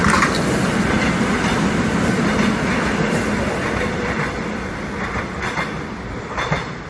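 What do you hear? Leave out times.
Seoul Metro Line 1 rheostatic-control electric train pulling away.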